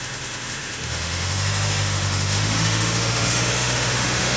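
Massey Ferguson 245 tractor engine running as the tractor is driven over gravel. It gets louder about a second in and then holds steady.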